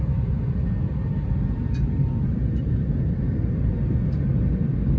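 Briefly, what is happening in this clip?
Steady low rumble of the air-conditioning in an Airbus A320neo cabin parked at the gate.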